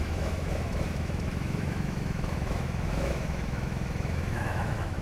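Motorcycle engine running steadily, a continuous low rumble.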